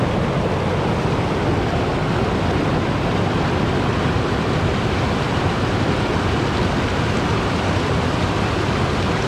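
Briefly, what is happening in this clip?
Waterfall: a steady rush of falling water.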